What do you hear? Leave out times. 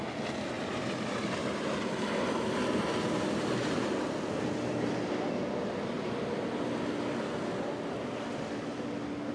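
Powerboat engines running at speed, their pitch rising and falling as the boats pass, with the hiss and slap of spray and waves off the hulls.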